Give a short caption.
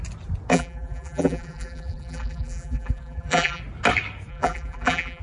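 Hatchet chopping into a split half-log of cedar.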